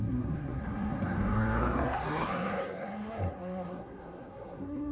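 A car accelerating hard past, its engine note climbing steadily and loudest about two seconds in. About three and a half seconds in there is a short knock and the note steps down with a gear change, then holds and drops lower again near the end as the car pulls away.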